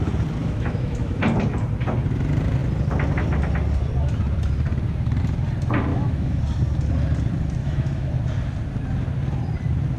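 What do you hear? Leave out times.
Street traffic of motorcycles and motorcycle-sidecar tricycles, a steady low engine rumble, with people's voices and a few sharp knocks mixed in.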